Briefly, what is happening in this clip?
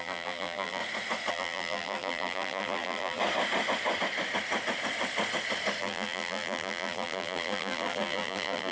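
Southern Railway Q Class 0-6-0 steam locomotive working a train up a bank, its exhaust beating in a rapid, even rhythm that grows louder as it approaches and passes close by.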